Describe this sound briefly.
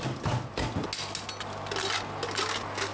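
Ice and utensils clinking and knocking as a drink is made: a metal scoop digging through ice and ice knocking into a plastic cup.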